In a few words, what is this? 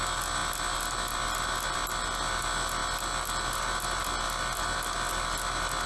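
ratchet wrench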